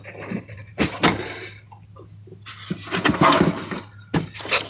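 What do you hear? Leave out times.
Hands working at a plastic electrical connector and its wiring inside a dashboard opening: rustling and scattered sharp clicks and knocks as the connector's locking tab is pushed back.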